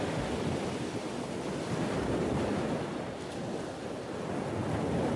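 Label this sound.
ocean waves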